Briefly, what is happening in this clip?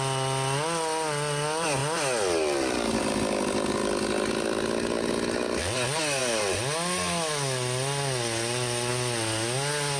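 Holzfforma G666 two-stroke chainsaw, a Stihl 066/660 clone running on its out-of-the-box carburettor settings, cutting through a thick log at full throttle; its engine pitch wavers as the chain loads up in the wood.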